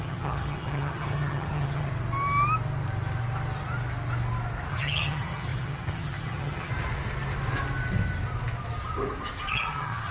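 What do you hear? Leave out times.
Outdoor insect chorus, a steady high-pitched drone throughout.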